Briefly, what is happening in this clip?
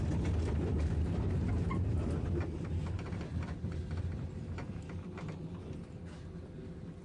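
Škoda 15T ForCity tram running along the track, heard from inside the driver's cab.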